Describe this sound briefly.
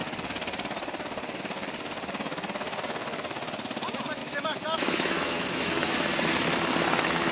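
Israeli Air Force UH-60 Black Hawk helicopter running close by, a loud steady rush of rotor and turbine with a rapid rotor beat.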